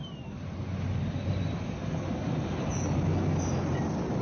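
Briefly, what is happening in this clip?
MAN 6x6 Dakar rally truck's engine running steadily as it drives past. After a cut, the truck approaches at speed on a dirt road.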